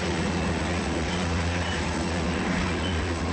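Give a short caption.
Passenger train rolling along the track behind its diesel locomotives, with steady wheel-on-rail noise and rumble.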